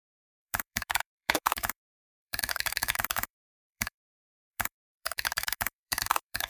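Computer keyboard typing in short bursts of quick keystrokes, with dead silence between the bursts. There is a fast run of typing around the middle, a couple of single taps after it, then steady typing again near the end.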